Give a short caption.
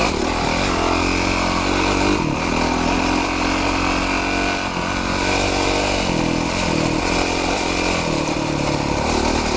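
2017 Honda CRF450R's single-cylinder four-stroke engine running under load off-road, its pitch rising and falling as the throttle is worked along a rough gravel track.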